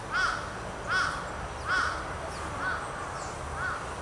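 A crow cawing, a run of five evenly spaced caws about one every three-quarters of a second, the last two fainter.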